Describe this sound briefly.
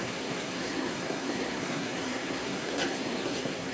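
Steady rush of a running stream, with two sharp clicks.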